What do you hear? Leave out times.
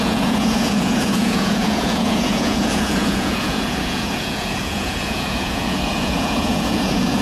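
Freight train of open-top gondola wagons rolling past.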